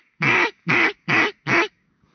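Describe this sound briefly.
Mallard duck call blown in a hen cadence.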